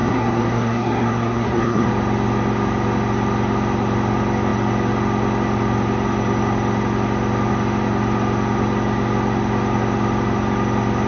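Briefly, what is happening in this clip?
AEG Lavamat 8000 Series front-loading washing machine in its final spin, the drum held at a steady high speed. The motor and drum give a steady hum and whine that does not change in pitch.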